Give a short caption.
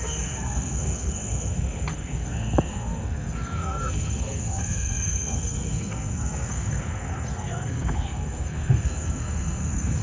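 Outdoor dusk ambience: a steady high-pitched drone of insects, with scattered short bird chirps and calls over a low background rumble.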